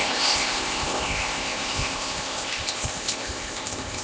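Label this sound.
car in rain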